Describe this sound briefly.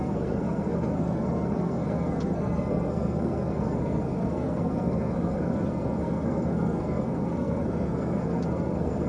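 Car engine idling with a steady low hum, heard from inside the cabin while the car stands still.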